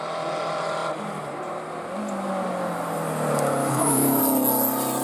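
Renault 5 Turbo rally car's engine pulling hard as the car climbs toward and past, growing steadily louder. The engine pitch drops and picks up again about one and a half seconds in, as at a gear change.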